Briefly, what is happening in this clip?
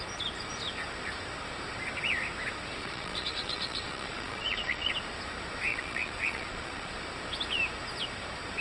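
Songbirds singing at dawn in woodland.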